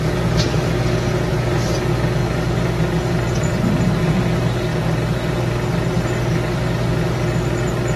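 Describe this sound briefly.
Steady low mechanical hum of several held tones, with a few faint, brief ticks or taps scattered through.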